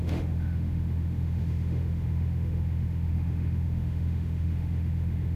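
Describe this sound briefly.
Steady low drone of an idling diesel engine, even and unchanging.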